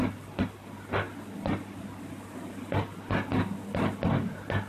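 Keystroke taps from typing on a smartphone's on-screen keyboard: about a dozen short clicks at an uneven pace, a few spaced out at first and then a quicker run in the second half.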